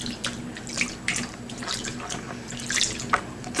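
Bath water in a baby's tub in a kitchen sink splashing and dripping in small irregular splashes, over a faint steady hum.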